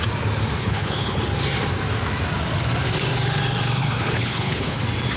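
Mahindra Xylo's diesel engine idling steadily, with a quick run of short high chirps about a second in. The sound cuts out for a moment near the end.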